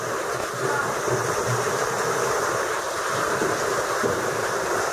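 Steady rush of water inside a sea cave, from a waterfall pouring off the rock into the sea.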